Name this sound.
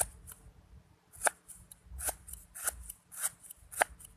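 knife chopping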